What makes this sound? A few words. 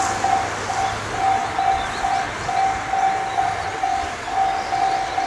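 crossing bell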